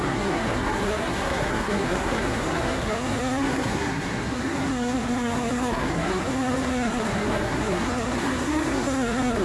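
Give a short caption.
Model aircraft in flight: loud wind rush over the onboard camera's microphone, with a propeller engine's drone underneath that wavers up and down in pitch.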